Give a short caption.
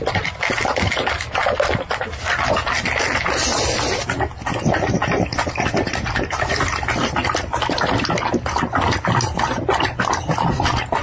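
Pugs eating dog food from bowls: a continuous run of wet chewing, licking and small crunchy clicks as they work their muzzles in the bowls.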